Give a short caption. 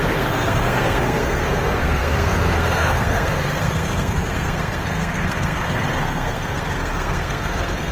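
Steady street traffic noise.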